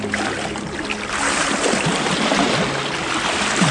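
Lake water lapping and washing against shoreline rocks. It grows louder about a second in, and a wave splashes over the rocks near the end.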